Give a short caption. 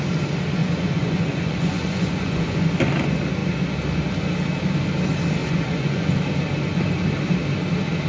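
Steady low hum with a faint sizzle of chicken frying in a wok, and a few light taps of a spatula against the wok early on.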